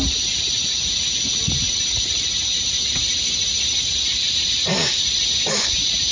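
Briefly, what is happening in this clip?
Steady high-pitched insect chorus, with a few scattered knocks and thuds over it.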